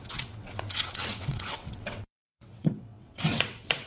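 Dry, papery onion skin being scraped and torn off with a small knife, a run of crackly rustles. After a short break, three or four sharp knocks of a knife cutting through the peeled onion onto a wooden cutting board.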